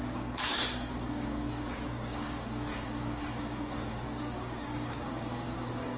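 Steady background hum with a constant high-pitched whine, and one sharp click about half a second in.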